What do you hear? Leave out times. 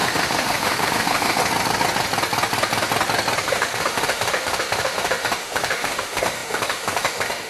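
Chevy 350 small-block V8 in a Farmall H tractor, running rough and uneven through open upright exhaust stacks. The owner suspects a burnt valve or timing trouble.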